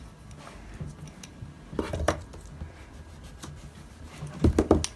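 Handling sounds of drawing tools on paper: a knock about two seconds in and a quick cluster of knocks and rubs near the end, as a mechanical pencil is set down and hands work the sheet.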